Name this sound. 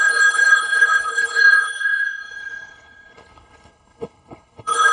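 telephone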